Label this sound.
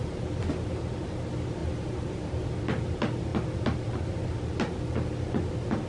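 clicks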